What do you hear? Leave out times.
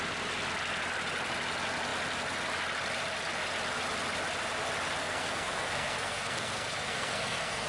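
Homemade engine-driven wood chipper running steadily as scrap boards are fed into it: a constant engine drone under a dense, even noise of the machine at work.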